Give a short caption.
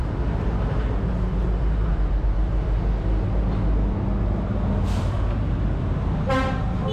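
Street traffic.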